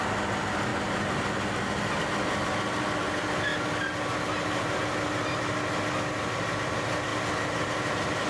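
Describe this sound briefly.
Diesel locomotive engine running steadily, a constant drone with a few held tones.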